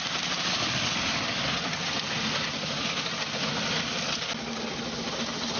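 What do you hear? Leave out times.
Motor-driven rotating drum sieve (trommel) running steadily while sifting vermicompost, with a continuous rushing rattle of the compost tumbling through the wire mesh.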